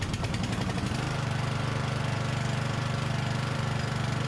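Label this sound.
lawn tractor engine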